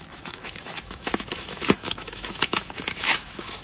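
Corrugated cardboard box being torn open by hand: irregular ripping and crackling with sharp snaps, the strongest about two seconds in and again near the end.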